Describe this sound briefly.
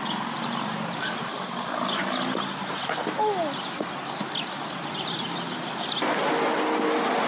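Open-air ambience with small birds chirping and a few sharp knocks.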